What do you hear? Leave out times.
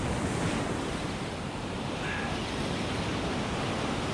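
Ocean surf breaking, with churning whitewater washing around the rocks: a steady rush of noise.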